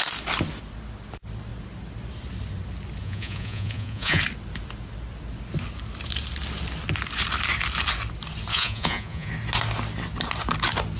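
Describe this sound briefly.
Foam-bead slime (floam) squeezed, pressed and stretched by hand, its beads crackling and popping in irregular bursts.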